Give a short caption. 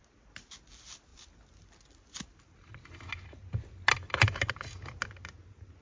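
Vegetables being threaded onto a metal skewer: scattered clicks, crunches and clinks of the skewer.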